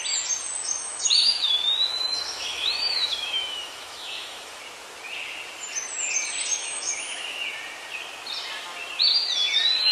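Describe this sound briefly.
Songbirds singing.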